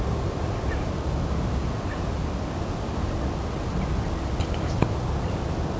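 Wind rumbling on the microphone, with a Jack Russell terrier snuffling with its nose in a hole in sandy soil. There is a single sharp click about five seconds in.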